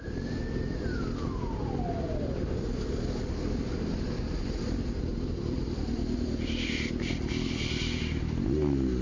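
Motorcycle engine running and road noise while riding slowly in traffic. About half a second in, a single high tone glides down in pitch, and near the end the engine revs up and back down briefly.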